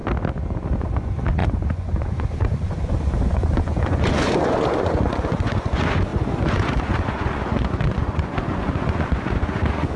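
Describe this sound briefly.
Wind buffeting a phone microphone over the steady running of a 150 hp Yamaha Pro V two-stroke V6 outboard and the hull on the water, as a bass boat runs at speed, with several louder gusts.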